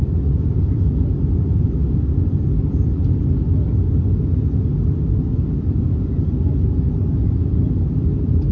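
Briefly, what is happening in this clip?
Steady cabin rumble of an Airbus A319-112 in flight on approach: its CFM56 engines and the airflow over the fuselage, heard from inside the cabin.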